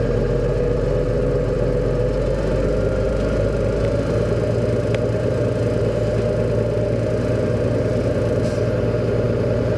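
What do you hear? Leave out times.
Valtra T234 tractor's six-cylinder diesel engine running steadily while pulling a plough through the field.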